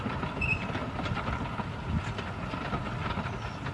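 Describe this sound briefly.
Bagnall-built narrow-gauge steam train running along two-foot gauge track: a steady rumble and rattle of the locomotive and coaches, with the wheels clicking over the rail joints.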